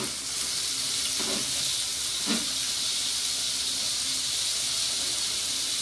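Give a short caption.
Meat sizzling on a tabletop Korean barbecue grill pan in a steady hiss, with a few short clicks of tongs on the pan.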